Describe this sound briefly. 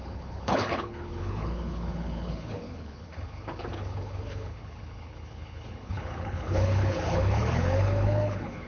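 Heavy diesel engines of farm tractors, tipper trucks and a backhoe loader running and revving.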